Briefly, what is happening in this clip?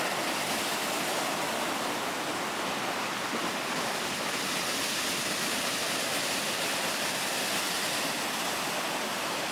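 Surf breaking and washing up a gravel beach: a steady rush of waves that swells and eases as each set comes in.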